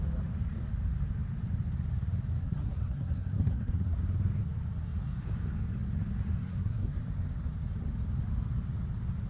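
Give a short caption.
Low, steady engine noise of motorbikes inching through a traffic jam: the rider's Honda Scoopy 110 single-cylinder four-stroke scooter and the scooters packed around it.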